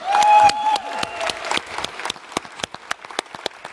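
Audience applause, thin enough that single hand claps stand out, louder in the first couple of seconds and thinning toward the end.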